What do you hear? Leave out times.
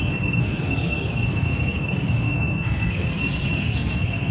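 Steady high-pitched insect drone holding two constant tones, with a couple of brief louder bursts of higher chirring and a few short chirps over a low rumble.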